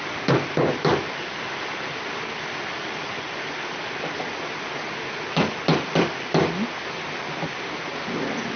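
Sharp knocks of stainless steel cookware being handled: three close together about half a second in, then four more around five and a half seconds in, over a steady hiss.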